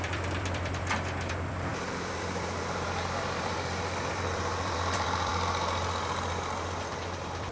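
An engine on the houseboat running steadily with a low, even hum. The texture shifts slightly about one and a half seconds in, then holds steady.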